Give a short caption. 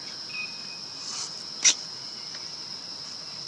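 Steady high-pitched drone of insects.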